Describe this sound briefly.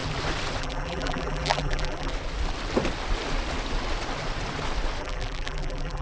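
Steady rush of wind on the microphone and churning sea water beside a moving fishing boat, over the low rumble of the boat's engine.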